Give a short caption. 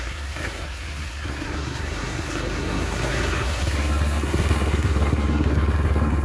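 Honda dirt-bike snow bike (ski-and-track conversion) engine riding up, growing louder as it comes closer. Its pitch drops and climbs again a few times.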